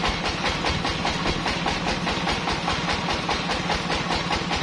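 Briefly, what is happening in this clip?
Band sawmill's engine running steadily with a rapid, even chugging.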